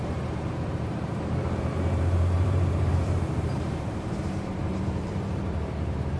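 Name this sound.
bus engine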